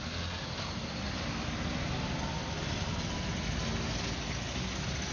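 Street traffic with motor scooter engines running, a steady mix of engine hum and road noise.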